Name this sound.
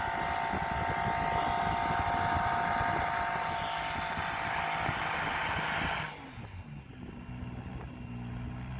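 car engine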